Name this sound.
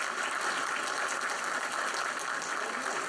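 audience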